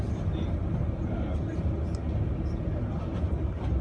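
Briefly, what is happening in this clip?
Passenger boat's engine running with a steady low rumble, heard from inside the boat's cabin as it cruises along the river.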